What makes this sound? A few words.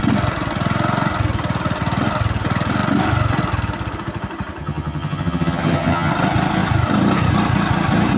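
motorcycle engine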